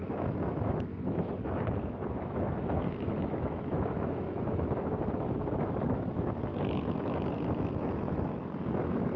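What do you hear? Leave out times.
A motorcycle's engine running at road speed, heard from the rider's seat, mixed with rushing wind and road noise as a steady, dense roar.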